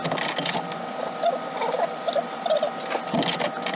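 Sped-up handling sounds of fingers working polymer clay on a cutting mat: a quick, irregular run of light taps and rustles with short squeaky chirps, over a faint steady whine.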